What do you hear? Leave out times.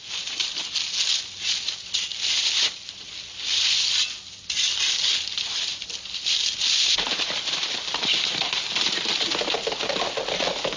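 Shovels digging into dry, stony ground: a continuous run of irregular scrapes and crunches as the blades bite and soil is thrown aside.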